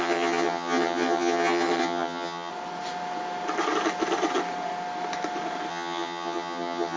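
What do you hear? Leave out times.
A carrot being grated on a plastic hand grater into a pot.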